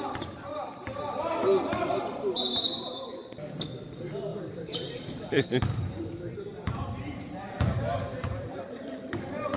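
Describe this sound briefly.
Basketball bouncing on a gym floor as it is dribbled during play, with voices and shouts echoing around the large hall.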